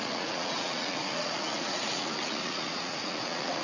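Steady outdoor background noise with no single clear source, and a brief high hiss about one and a half seconds in.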